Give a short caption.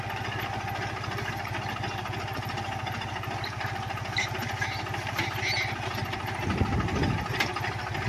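Captain 250 mini tractor's diesel engine running steadily under load as it pulls a tined inter-cultivator between crop rows.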